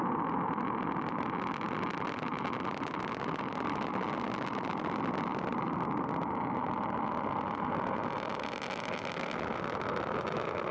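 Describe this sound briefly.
Long March 4B rocket's first-stage engines firing through liftoff and ascent: a steady, loud rushing noise that continues as the rocket climbs away.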